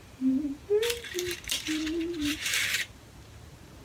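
A short hummed tune in wavering steps, with crisp clicks and rustling of a paper candy cup as a chocolate is picked out of the box; it all stops about three seconds in.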